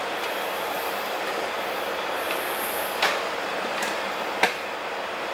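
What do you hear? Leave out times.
Steady background hiss with a few short clicks.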